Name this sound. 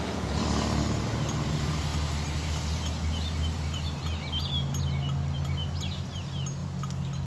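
engine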